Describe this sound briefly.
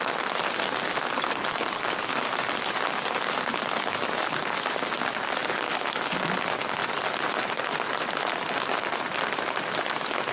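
Steady rain falling, a dense patter of many small drops that goes on evenly throughout.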